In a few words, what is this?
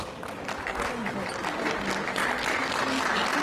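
applause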